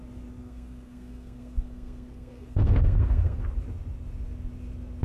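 Aerial firework shells bursting at a distance: a loud boom nearly three seconds in, its rumble fading over the next two seconds, then a second sharp boom just before the end.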